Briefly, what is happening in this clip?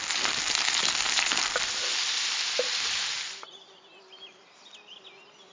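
Open-campfire cooking.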